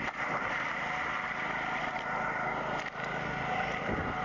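Steady drone of an engine running, with no clear break or single loud impact.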